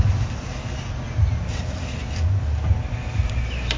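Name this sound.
bird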